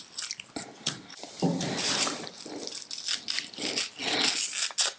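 Small onions being peeled with a small knife: the dry, papery skins crackle and tear in a run of irregular scratchy crunches.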